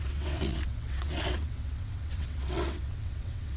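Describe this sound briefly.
A series of short rustles and scrapes from the plush toy and camera being handled, over a steady low hum.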